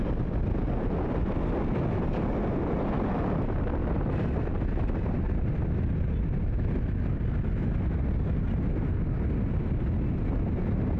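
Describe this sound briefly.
Steady wind rush on the microphone and road noise from a motorcycle riding along a wet street.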